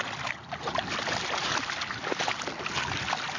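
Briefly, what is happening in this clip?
A dog pawing and stepping in shallow river water.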